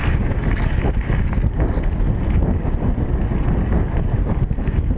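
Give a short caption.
Wind buffeting the microphone of a chest-mounted GoPro Hero3 on a moving bicycle: a loud, steady low rumble with small irregular knocks from the ride.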